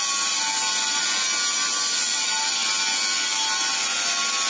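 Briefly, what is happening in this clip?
Industrial mixer running unloaded, its agitators spinning in an empty bowl: a steady mechanical whine from the motor and drive over a constant hiss.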